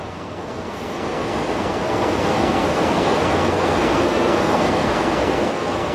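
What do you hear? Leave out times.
Sleeper train of 24 series 25-type coaches hauled by an EF66 electric locomotive, rolling along the platform with a steady rumble of wheels on rail.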